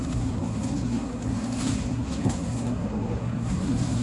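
A steady low mechanical hum with a low rumble beneath it, from a motor or engine running in the background, with a single sharp click about two and a half seconds in.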